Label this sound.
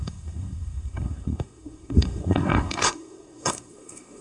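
knocking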